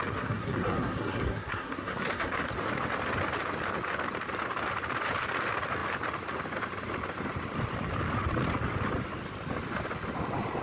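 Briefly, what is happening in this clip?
Wind buffeting the microphone of a riding motor scooter, gusting up and down, with the scooter's running and road noise underneath.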